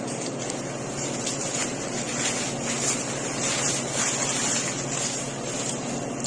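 Wall-mounted air conditioner running: a steady low hum with an even hiss over it.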